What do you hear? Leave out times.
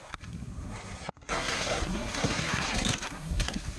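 Wind buffeting the microphone, mixed with water sloshing and splashing as a person wades through shallow water.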